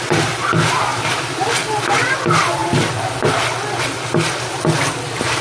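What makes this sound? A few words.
frying pan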